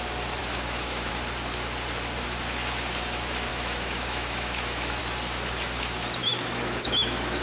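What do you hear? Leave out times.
Steady outdoor hiss.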